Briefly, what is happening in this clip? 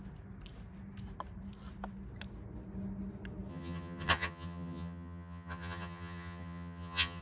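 Screwdriver clicking and scraping against the screws and metal clamp while the blade guard is tightened onto a Stihl FS 560 C-EM brushcutter's gear head, with a few sharp metallic clicks.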